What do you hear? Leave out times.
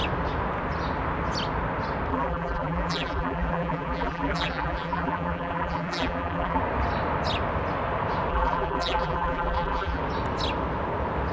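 Sparrow chirping over and over.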